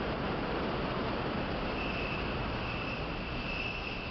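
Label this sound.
ambient noise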